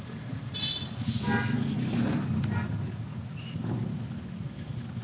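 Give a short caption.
Congested road traffic: a steady low rumble of car, truck, bus and motorcycle engines moving slowly.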